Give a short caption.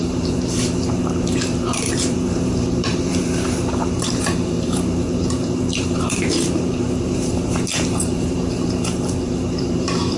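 Close-up chewing and crunching of Honey Nut Cheerios in milk, with scattered light clicks of a metal spoon against a ceramic bowl, over a steady low hum.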